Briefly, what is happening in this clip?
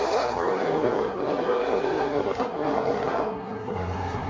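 Car engines revving hard and accelerating away, their pitch climbing and dropping several times as the cars pull off.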